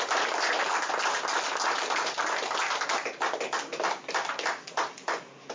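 A room of guests applauding, the clapping thinning to a few scattered claps over the last couple of seconds and dying away near the end.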